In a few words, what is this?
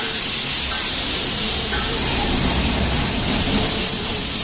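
food stall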